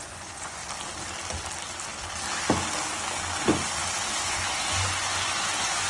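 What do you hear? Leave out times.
Chicken, green beans and freshly added carrots sizzling in a hot non-stick pan while being stirred.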